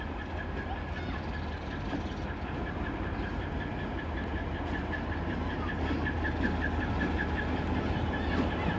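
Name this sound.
crossing bell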